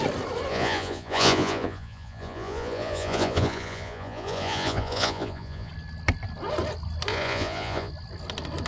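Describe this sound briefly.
Electric motors and geared drivetrains of two RC scale crawler trucks whining in stop-start bursts, pitch rising and falling with the throttle, as they crawl over rocks through a shallow creek with splashing water and tyres scrabbling on stone.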